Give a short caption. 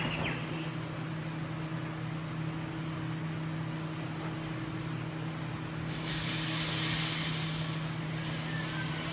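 Sydney Trains Series II Waratah electric train.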